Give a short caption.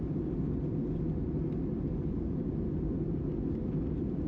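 Steady cabin drone of an Airbus A320-200 in flight: a deep, even rumble of engine and airflow noise that holds level throughout.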